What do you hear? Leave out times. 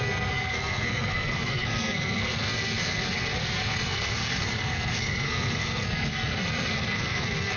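Freight train of covered sliding-wall wagons rolling past close by: a loud, steady rumble of wheels on rails with a thin steady high tone running through it.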